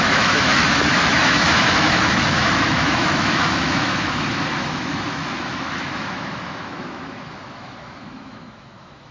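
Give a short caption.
Boeing 737-800 jet engines at high power in reverse thrust on the landing roll on a wet runway.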